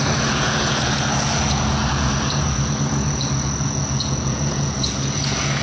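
Pond-side ambience: a steady low frog chorus with a thin insect drone over it, and a few faint ticks about once a second through the middle.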